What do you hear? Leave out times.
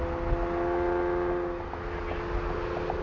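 A 2013 Honda Accord Coupe's 3.5-litre V6, breathing through a J-pipe resonator delete and a Borla axle-back exhaust, accelerating through the gears. The engine pitch climbs on each pull and drops back at each upshift, several times over.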